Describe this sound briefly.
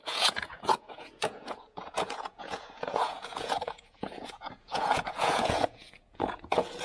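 Cardboard box being opened and unpacked, with crackling and scraping of cardboard and paper.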